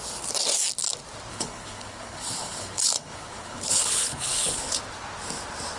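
Painter's tape being pulled off the roll and pressed along a canoe's aluminum gunwale: several short ripping pulls, the loudest about half a second in, with quieter ones around three and four seconds.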